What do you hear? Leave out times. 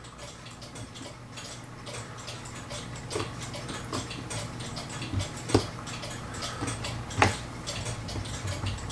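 Light metallic clicking and ticking from a French clock movement as its mainspring is let down with a key, the click held off the ratchet with a screwdriver.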